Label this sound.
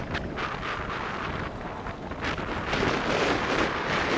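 kart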